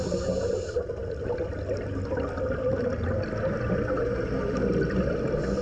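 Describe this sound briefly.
Underwater sound picked up by a diver's camera.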